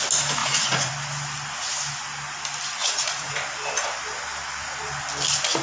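A large knife blade cutting through twisted plastic rope on a flat stone: short scraping clicks and knocks of the blade against the stone, in a few clusters, over a faint low hum.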